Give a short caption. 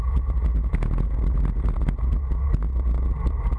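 Strong wind buffeting on the camera microphone during a fast downhill ride, a steady low rumble with the hiss of tyres on asphalt underneath.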